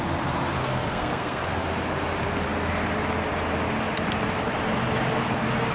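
Steady traffic noise: a low vehicle engine hum over a constant road rumble.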